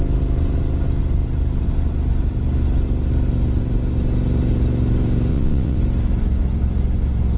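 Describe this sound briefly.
2022 Triumph Street Twin's 900 cc parallel-twin engine running under way.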